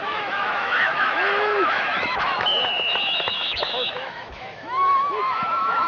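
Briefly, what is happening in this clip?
Crowd of football spectators shouting and cheering, many voices overlapping.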